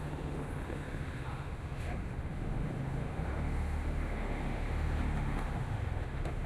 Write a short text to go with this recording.
Walking through the market, Traffic Sound, Binaural recordings, Zoom H4n+ Soundman OKM II